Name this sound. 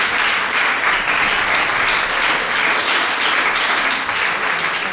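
applause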